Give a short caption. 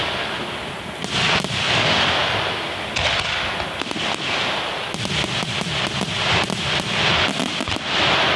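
Aerial firework shells bursting in rapid volleys, with sharp bangs over a dense crackle of glittering stars.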